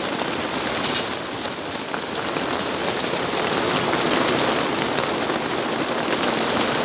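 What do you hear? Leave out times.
Heavy hail falling in a thunderstorm.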